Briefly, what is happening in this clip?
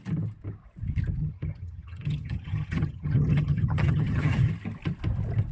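Water sloshing and knocking against a small boat's hull at sea, with wind on the microphone.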